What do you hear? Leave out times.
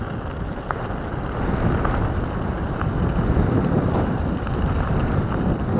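Pneumatic off-road tyres of an electric all-terrain skateboard rolling over dirt and gravel.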